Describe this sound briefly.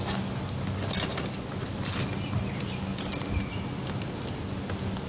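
Irregular light clicks and rustles as a steel chain is handled and tightened around a tree trunk, over a faint steady hum.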